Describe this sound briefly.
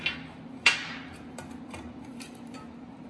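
Sheet-metal pieces and a flattened copper pipe handled on a steel welding table.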